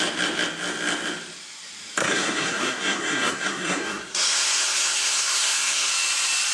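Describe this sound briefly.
Electric hammer drill boring into a block of wood in three short runs.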